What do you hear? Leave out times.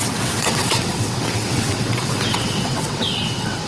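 Four short, high animal chirps in quick succession, each dipping slightly in pitch, over a faint steady background, with a few sharp clicks.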